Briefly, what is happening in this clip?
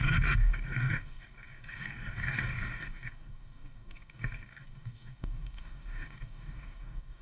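Rumble and hiss of wind buffeting a small camera microphone, swelling and easing in long gusts, with sharp knocks and scrapes of ski-touring gear.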